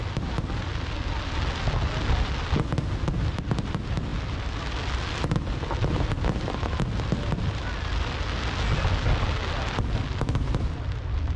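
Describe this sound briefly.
Aerial fireworks bursting continuously: many sharp, irregular bangs over a steady rumble.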